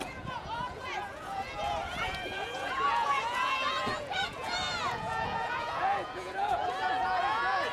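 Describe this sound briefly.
Spectators' voices: chatter and people calling out.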